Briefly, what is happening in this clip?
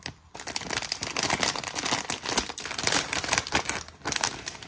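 Plastic bread bag crinkling and rustling in irregular bursts as it is handled and opened.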